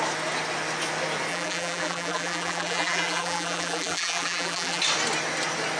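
Metal clanks and knocks as Willys Jeep parts and wheels are handled and fitted by hand, a few sharp ones clustered about three and a half to four and a half seconds in, over a steady murmur of onlookers.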